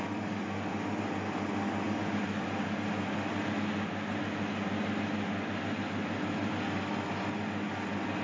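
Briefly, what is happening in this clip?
Asphalt paver's diesel engine running steadily under load, heard up close from on the machine.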